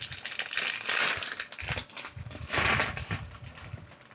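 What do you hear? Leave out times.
Plastic parts bag of LEGO pieces crinkling as a hand rummages through it.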